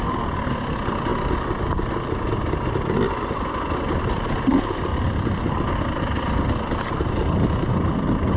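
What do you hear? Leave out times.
300cc two-stroke dirt bike running along a forest trail, its engine and riding noise steady throughout, with a few short knocks scattered through.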